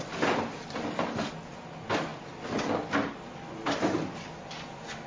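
Cardboard packaging scraping and rustling against a cardboard box as it is pulled out and handled, in a string of short scrapes.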